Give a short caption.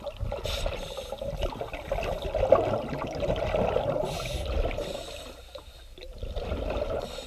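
Scuba regulator exhaust bubbles recorded underwater.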